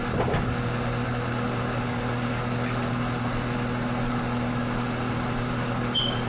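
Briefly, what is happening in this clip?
Stove range-hood fan running with a steady, even hum.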